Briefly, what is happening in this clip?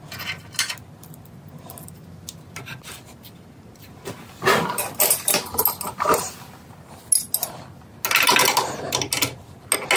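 Bolts, nuts and a wrench clicking and clinking against a steel bracket as a dual-chamber master cylinder is bolted into place. Scattered light metal clicks, with busier runs of clinking later on.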